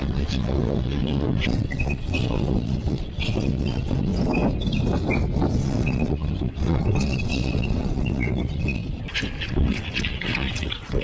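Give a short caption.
Wind buffeting the microphone in a steady low rumble, with a runner's footfalls on grass and his breathing as he runs downhill.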